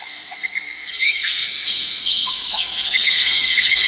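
Tropical rainforest chorus: a steady high-pitched insect drone with many short, repeated chirping calls over it, growing louder over the first couple of seconds.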